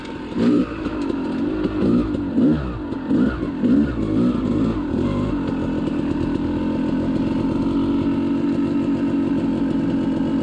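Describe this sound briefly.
2001 Yamaha YZ250 two-stroke dirt bike engine, bored to 295 cc with an Eric Gorr woods-port kit, being ridden. It revs up and down repeatedly with the throttle.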